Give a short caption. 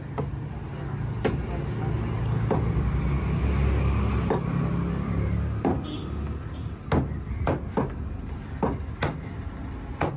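Cleavers chopping fish on wooden chopping blocks.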